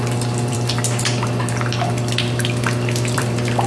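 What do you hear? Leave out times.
Water dripping irregularly in a large derelict building.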